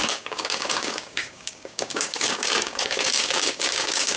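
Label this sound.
plastic package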